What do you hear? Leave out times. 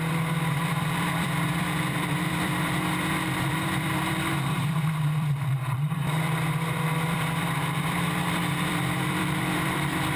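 Formula Basic single-seater race car engine running hard at racing speed, heard onboard. Its pitch holds or slowly climbs, with several brief drops and recoveries along the way.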